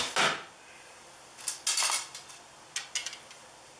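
A longbow shot: a sharp snap as the string is released, and about a quarter second later a second sharp crack. Then lighter clicks and clattering knocks follow in a short cluster, with a few single clicks near the end.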